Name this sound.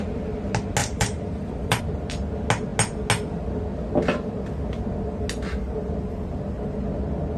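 forge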